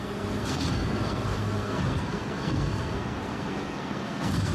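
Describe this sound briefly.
Mack LEU garbage truck with a Bridgeport Ranger automated side-loader arm working.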